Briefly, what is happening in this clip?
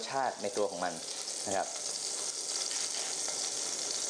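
Cubes of beef sizzling as they fry in hot oil in a stainless steel saucepan.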